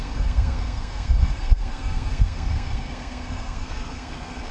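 A truck engine running with a steady hum and low rumble; a loud hiss-like mechanical noise starts suddenly at the start, and there is a single knock about two seconds in.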